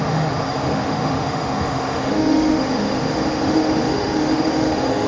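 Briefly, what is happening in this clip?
Zanussi front-loading washing machine on its final spin, a steady loud whirring with a constant motor whine. It sounds like a helicopter.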